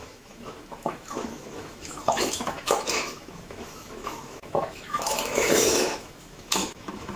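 Close-miked eating sounds: a metal spoon scooping soft purple jelly from a glass of liquid, with short clicks of the spoon against the glass and wet slurping and chewing. The longest and loudest slurp comes about five and a half seconds in.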